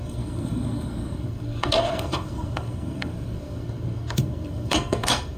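Small handling noises of fly tying at a vise: a brief rustle and ticks as thread is wrapped over a marabou strip on the hook, then two sharp clicks close together about five seconds in, over a steady low hum.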